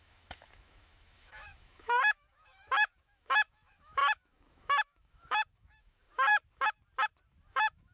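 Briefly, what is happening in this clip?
A hunter calling to geese.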